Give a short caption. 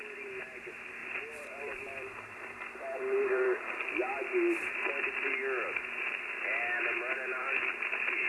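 Icom IC-705 transceiver receiving single-sideband voice on the 10-metre band: thin, band-limited speech from distant stations over a steady hiss of band noise, which the operator puts down to interference from his off-grid solar setup.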